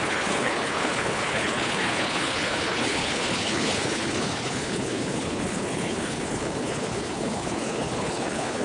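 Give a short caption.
Large storm-swell waves breaking and washing up a sandy beach: a steady rush of surf, swelling and easing slowly with no pauses.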